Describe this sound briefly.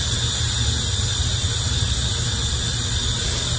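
Steady low hum and hiss of a quiet room, with a few faint light clicks and one short squeak as small metal parts and screws of a Graco T1 transfer pump are handled during reassembly.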